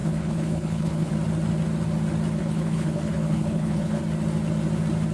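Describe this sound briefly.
Boat engines running steadily at cruising speed, a constant low drone with no change in pitch, over the rush of churned river water.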